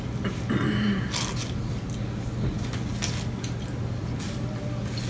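Eating sounds: short clicks and rustles of burger wrapper paper being handled and mouth noises of chewing, over a steady low hum, with a brief murmured voice about a second in.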